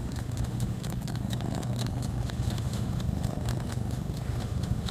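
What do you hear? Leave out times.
Domestic cat purring softly, a steady low pulsing rumble.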